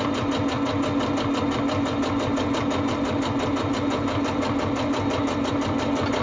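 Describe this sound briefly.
Electric sewing machine running fast as it top-stitches the edge of a fabric mask: a steady motor hum under a rapid, even clatter of needle strokes.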